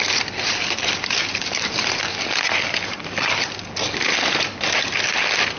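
Aluminium foil crinkling faintly in irregular bursts as it is peeled open from a freshly oven-roasted beetroot.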